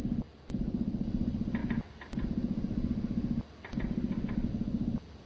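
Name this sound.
motor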